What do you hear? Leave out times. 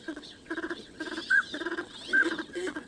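Northern pintail ducks calling.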